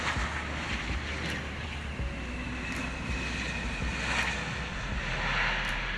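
Bombardier CRJ-700 regional jet's turbofan engines running on landing, a steady jet rush with a whine that falls slowly in pitch, over a low buffeting rumble of wind on the microphone.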